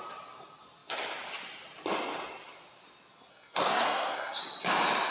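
Badminton rackets striking a shuttlecock in a fast doubles rally: four sharp hits about a second apart, the last two loudest, each echoing in a large hall.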